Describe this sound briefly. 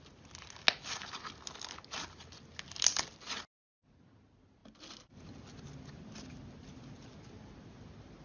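Floam (orange slime packed with small foam beads) squeezed and stretched by hand, giving dense crackling and popping with many sharp snaps.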